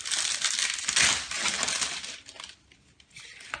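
Plastic packaging crinkling and paintbrushes clattering as a brush is picked out of a pack, with one sharp clack about a second in. It goes quiet after a couple of seconds, then a few light clicks follow near the end.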